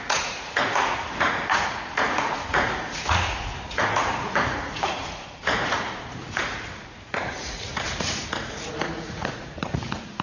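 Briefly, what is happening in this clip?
Table tennis rally.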